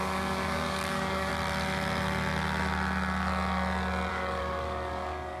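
A light high-wing STOL taildragger's propeller engine runs at full takeoff power through a short ground roll and liftoff, loud and close. Near the end the pitch drops slightly and the sound fades as the plane climbs away.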